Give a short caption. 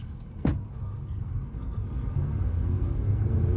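Engine and road rumble inside a public-transport bus's cabin.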